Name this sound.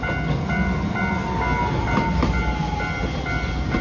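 tram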